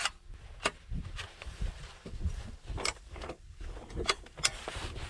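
Scattered knocks and clicks over a low rumble: handling noise of tackle and boat while a pike is being played on a spinning rod.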